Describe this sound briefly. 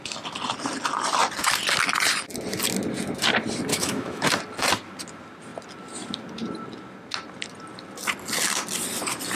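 Close-up paper and sticker handling.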